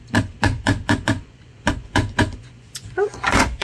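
Memento ink pad tapped repeatedly onto clear photopolymer stamps to ink them: a quick run of light plastic taps, about nine in two bursts with a short pause between.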